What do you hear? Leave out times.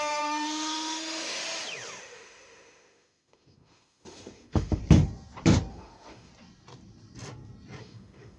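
Handheld router running at full speed with a steady high whine on the first pass of a template cut in timber.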